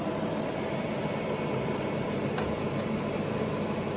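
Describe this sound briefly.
Steady whirring hum from a powered Fanuc spindle amplifier and spindle motor on a test bench, with a few constant electrical hum tones.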